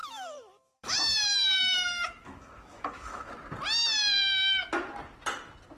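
A grey-and-white kitten meowing: three long, drawn-out meows about two and a half seconds apart, each rising at the start and then sagging slightly in pitch.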